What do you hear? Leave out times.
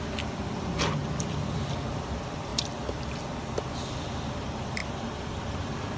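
Water from a garden hose running and splashing onto plastic air-conditioner filter mesh as the filters are rinsed.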